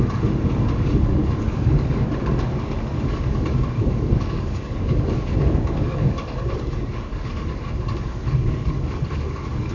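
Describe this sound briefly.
A low, uneven rumble that slowly fades, with a faint steady high tone above it.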